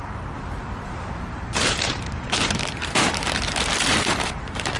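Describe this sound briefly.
Cooking-prep handling.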